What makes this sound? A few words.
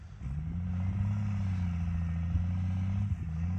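vehicle engine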